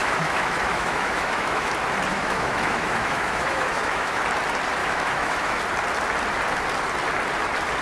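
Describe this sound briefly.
A large audience applauding.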